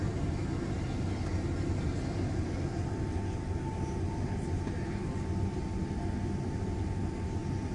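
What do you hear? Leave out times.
Steady airliner cabin noise of a Boeing 767-400ER: an even, low jet-engine and airflow noise.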